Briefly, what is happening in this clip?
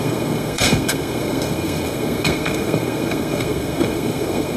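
Scattered sharp clicks and taps of plastic and metal parts as a PCI expansion board and its bracket are handled and pressed into a thin client's chassis.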